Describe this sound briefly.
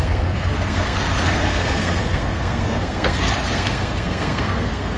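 Sea waves washing and splashing around a rocky islet, with wind buffeting the microphone as a steady low rumble.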